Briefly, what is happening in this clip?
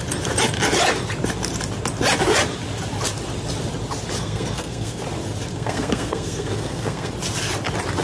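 Zipper on a Fjällräven Kånken No.2 Laptop 15 backpack being drawn along in several quick strokes.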